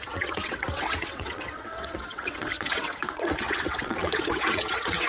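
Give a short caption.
Water sloshing and splashing in a plastic basin as a plastic scoop stirs and ladles it, with occasional light knocks.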